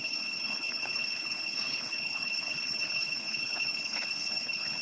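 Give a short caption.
A steady high-pitched whine holding one pitch without a break, over a faint hiss, with a few faint clicks.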